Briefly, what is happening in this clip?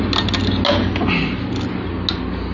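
Metal parts of an overlock sewing machine clicking as the presser foot and nearby parts are handled by hand: about half a dozen sharp clicks.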